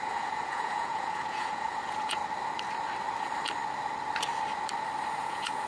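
Camera self-noise: a steady faint high hum over light hiss, with about five sharp, separate clicks in the second half.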